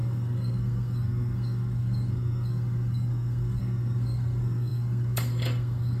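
Steady low electrical hum from the lit pinball machine, with faint regular ticking about four times a second. Two sharp clicks about half a second apart come near the end.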